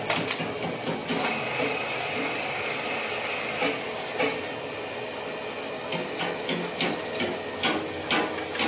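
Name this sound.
workshop machinery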